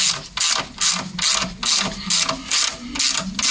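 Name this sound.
ratchet wrench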